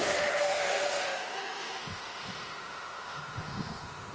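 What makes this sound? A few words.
drone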